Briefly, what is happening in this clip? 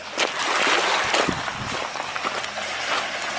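Small sea waves lapping and splashing against a pebble shore, swelling and easing.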